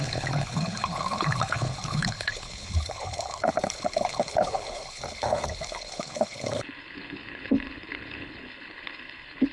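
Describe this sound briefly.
Underwater sound from an action camera held by a spearfishing diver: rushing water and bubbling, with scattered clicks and knocks.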